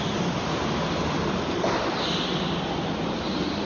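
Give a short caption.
Go-kart engines running as karts lap the track: a steady engine drone.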